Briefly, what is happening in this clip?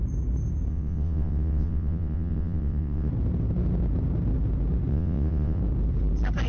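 Interior noise of a car being driven through town: a steady low rumble of engine and tyres on the road.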